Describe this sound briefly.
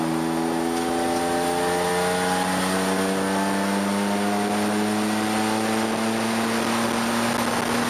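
Race car engine heard from inside the cockpit, holding steady revs.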